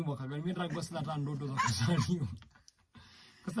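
Only speech: a person talking, then a pause of about a second before talking resumes near the end.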